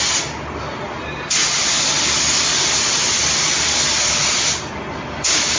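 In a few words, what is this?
spray gun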